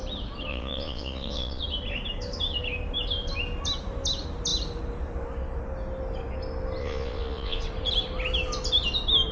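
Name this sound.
songbird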